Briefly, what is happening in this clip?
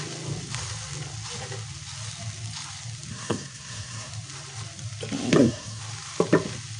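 Shredded cabbage with corned beef and egg sizzling in a nonstick pan as a wooden spatula stirs and tosses it, with a steady frying hiss and about ten sharp taps of the spatula against the pan, scattered irregularly.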